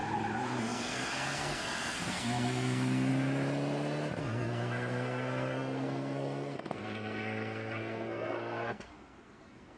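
Rally car going through the corner with a brief tyre squeal, then accelerating hard away, its engine pitch climbing and dropping at two upshifts about four and six and a half seconds in. The sound cuts off suddenly near the end.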